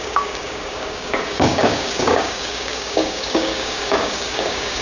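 Minced garlic sizzling as it sautés in hot oil in a wok, with a wooden spoon stirring and knocking against the pan now and then.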